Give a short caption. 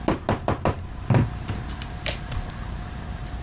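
Trading cards being handled and slipped into soft plastic sleeves: scattered light clicks and taps.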